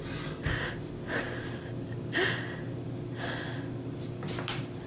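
Soft breathy sounds: about five short puffs of breath or sniffs, roughly one a second, with a faint click near the end.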